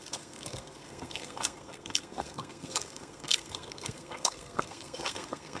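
Close-miked eating sounds: a person biting into and chewing a golden-brown piece of food held in both hands. There are irregular sharp clicks and mouth smacks throughout.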